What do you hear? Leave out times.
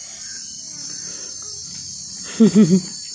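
Steady high-pitched chirring of crickets.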